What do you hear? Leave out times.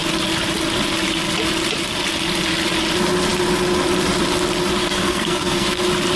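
Pieces of rockfish and cabezon with ginger sizzling and crackling in hot oil in a nonstick frying pan, over a steady hum.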